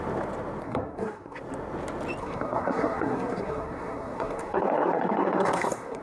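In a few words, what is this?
machine gun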